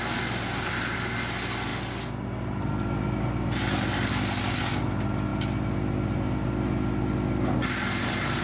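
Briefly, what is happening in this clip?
Solis 26 hp compact tractor's engine idling.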